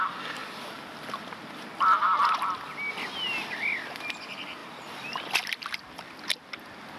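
Geese honking twice, loud short calls at the start and about one and a half seconds in, with other waterbird calls after. Then sharp splashes near the end as a tench thrashes at the water's surface while being released.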